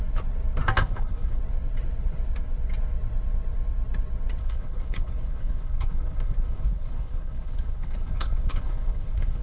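Light, irregular clicks and taps of wires being handled and worked into a solar charge controller's terminal lugs, over a low steady hum.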